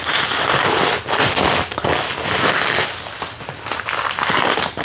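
White packing paper crinkling and rustling in irregular bursts as it is pulled off a ceramic latte cup and crumpled in the hands.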